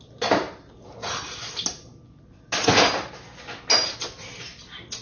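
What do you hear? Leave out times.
Silverware and dishes clattering and clinking as they are put away, in several separate bursts.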